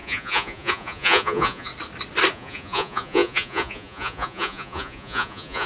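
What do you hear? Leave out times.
Close-up, faint mouth sounds of a person eating rice and fish curry by hand.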